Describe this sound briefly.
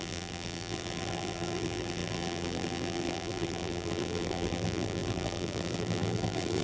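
London Underground tube train pulling out of the platform and running off into the tunnel.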